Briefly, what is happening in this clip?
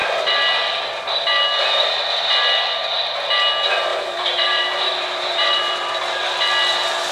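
O-gauge model New York Central Hudson steam locomotive running slowly on three-rail track, with the running noise of the train under a bell ringing steadily in short, evenly repeated strokes.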